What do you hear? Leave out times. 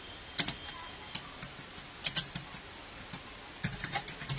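Computer keyboard typing: irregular keystrokes in short bursts with pauses between, as short commands are typed out, with a louder key strike now and then.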